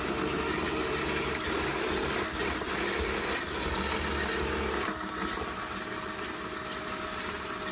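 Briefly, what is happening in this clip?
Jisiwei robot vacuum running as it drives itself back to its charging dock: a faint, steady motor whir with a thin high whine.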